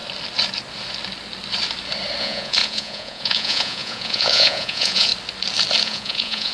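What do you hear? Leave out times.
Slime mixed with shaving foam being kneaded and squeezed in the hands, making faint, irregular squishing and crackling clicks.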